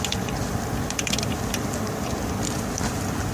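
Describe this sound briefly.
Cats eating dry kibble from plates: a few scattered small crunches and clicks over steady low background noise.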